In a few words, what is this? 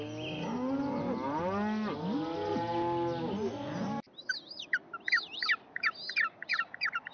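cow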